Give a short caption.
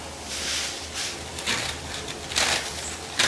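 Cloth rustling as hands brush over and handle a woven blanket on a yoga mat, in several short swishes, over a low steady hum.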